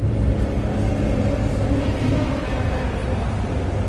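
Steady low rumble of background noise in a large hall, with no distinct single event.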